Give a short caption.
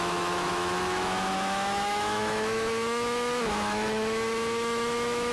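600cc race motorcycle engine at full throttle, heard from on board, revving high with a steadily rising pitch as the bike accelerates.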